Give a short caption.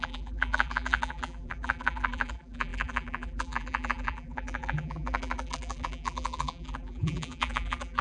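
Rapid typing on a compact 60% mechanical keyboard: a continuous run of keystroke clicks, broken by a few brief pauses.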